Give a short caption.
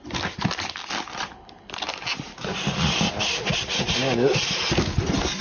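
Packing material being handled.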